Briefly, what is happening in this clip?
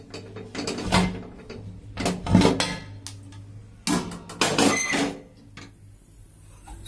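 Metal clanking and clattering of an aluminium pressure cooker lid being twisted open and handled, a string of sharp knocks and scrapes.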